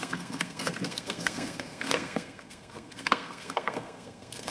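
Thin plastic door water shield crinkling and rustling in irregular crackles as it is handled and pressed back onto the door's inner panel.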